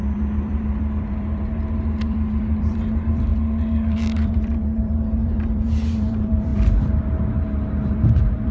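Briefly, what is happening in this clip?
2006 Scion xB at highway speed with a steady low drone in the cabin, from a worn rear wheel hub bearing, over road and engine noise.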